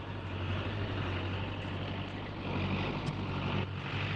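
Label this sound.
tractor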